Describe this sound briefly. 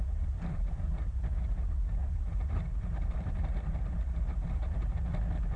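Steady, loud low rumble of wind and road noise in a moving vehicle.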